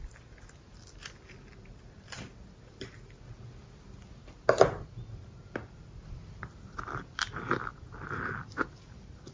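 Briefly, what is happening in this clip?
Close-up handling of slime-filled rubber balloons: one is cut open, squeezed and peeled, with squelching, crinkling and scattered small taps and clicks.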